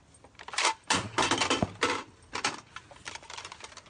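Plastic clicks and clatter of an Adventure Force toy dart blaster's magazine being swapped in a tactical reload: the empty magazine pulled out and a fresh one pushed in. The loudest rattle comes about a second in, with a few lighter clicks after.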